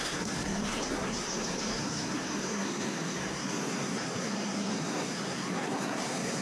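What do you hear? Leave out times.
Shallow creek water running and trickling over rocks, a steady rush.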